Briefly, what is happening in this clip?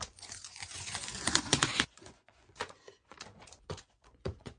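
Hands rubbing and pressing a sheet of Mob Grip griptape onto a skateboard deck.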